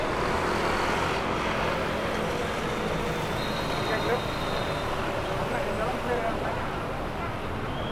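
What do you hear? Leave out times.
Steady noise of motor vehicles running close by, with scattered voices of people talking.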